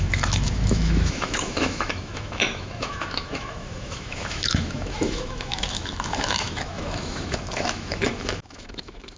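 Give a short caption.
Close-miked chewing of a mouthful of pizza, wet smacking with sharp mouth clicks.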